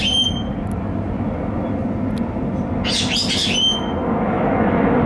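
Steady low jet rumble from the Boeing 747 Shuttle Carrier Aircraft carrying Endeavour and its escort jets overhead, growing a little louder near the end. A bird gives a short chirpy call twice, at the start and about three seconds in.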